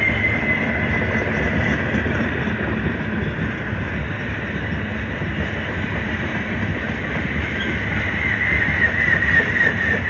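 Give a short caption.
Freight train of tarp-covered open-top railcars rolling past at close range: a steady rumble and rattle of steel wheels on rail and joints, with high-pitched wheel squeals that come and go.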